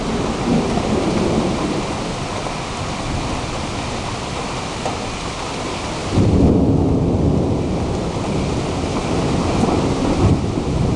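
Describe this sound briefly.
Thunderstorm.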